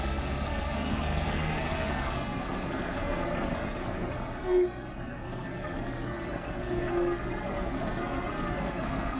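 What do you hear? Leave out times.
City traffic with buses heard from inside a car: a steady noise of engines running close by.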